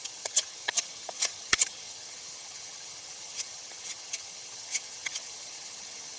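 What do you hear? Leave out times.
Knife blade carving a split stick of arborvitae wood.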